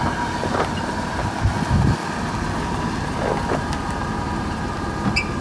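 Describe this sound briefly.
Steady mechanical hum of an engine or machinery.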